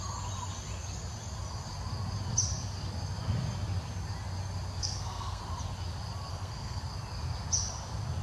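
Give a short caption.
Forest ambience.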